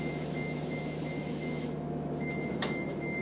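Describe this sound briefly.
2016 Gillig Advantage diesel bus with a Cummins ISL9 engine idling steadily at a stop, with bursts of air hiss and a rapid high beeping.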